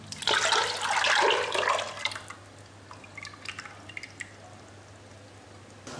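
Lemon juice concentrate poured from a glass bowl into an empty stainless steel pot: a splashing pour lasting about two seconds, then trailing drips.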